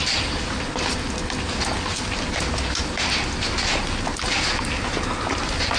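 Cat eating from a plastic container: irregular light clicks and crunches, a few a second.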